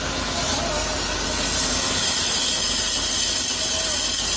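Belt grinder running with a steel axe head pressed against its abrasive belt, giving a steady grinding hiss. The hiss grows brighter and a little louder about two seconds in.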